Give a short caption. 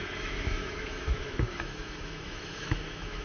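A small boat's motor running steadily under way.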